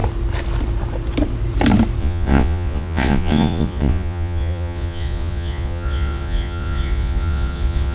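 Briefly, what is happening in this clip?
Garden soil being shaken through a metal kitchen sieve.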